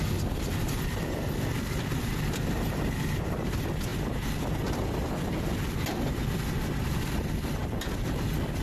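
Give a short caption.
Motorcycle tricycle running steadily along a gravel road, heard from inside the sidecar: engine drone mixed with wind noise and the rattle of the cab over the bumps.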